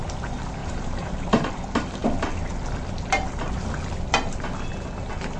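Chicken cooking in masala gravy in a pan, bubbling and sizzling steadily, while a spoon stirs it and knocks against the pan a handful of times.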